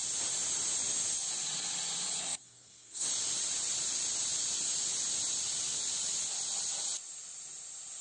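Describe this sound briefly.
Pressure cooker whistling: steam jets out loudly through the weight valve as a steady, high hiss, a sign that the cooker is at full pressure.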